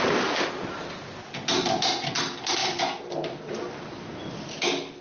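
Ratchet tie-down strap being cranked tight: a quick run of sharp clicks from its ratchet buckle, then one more click near the end.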